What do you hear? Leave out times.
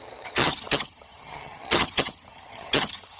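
Rifle with a drum magazine fired one shot at a time: about eleven sharp shots at uneven intervals, several in quick pairs.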